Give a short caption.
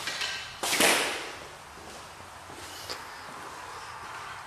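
A few knocks and handling thuds as someone walks across bare concrete floors.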